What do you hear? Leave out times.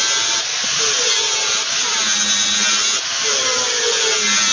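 An angle grinder cuts into steel with a cutoff disc. After a brief gap, a cordless drill runs steadily and bores through the steel blade. In the last part, an angle grinder grinds the blade, its pitch wavering as it bites.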